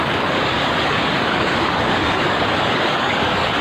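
Steady rushing of river water pouring through and over a bamboo-slat fish trap.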